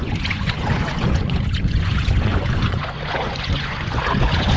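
Water splashing and sloshing close by as a surfer paddles a surfboard by hand, stroke after stroke, over a steady low rumble. The splashes grow louder near the end.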